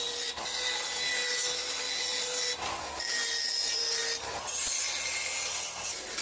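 Band saw cutting a wooden board along a curved line: a steady rasping of the blade through the wood over the machine's steady running tone, broken briefly a few times.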